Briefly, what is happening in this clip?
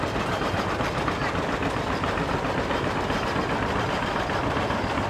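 Engines of several tractors running steadily as they pass.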